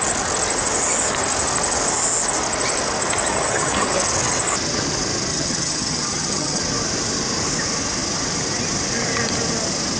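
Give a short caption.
Insects chirring in the scrub, a thin, high-pitched pulsing drone that changes abruptly several times, with a few faint clicks.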